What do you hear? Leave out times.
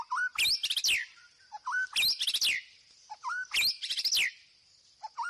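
White-rumped shama lure call.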